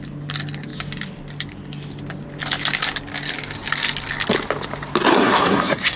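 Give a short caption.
Hands opening a cardboard box and rummaging through the packaged items inside: rustling, rattling and light clinking.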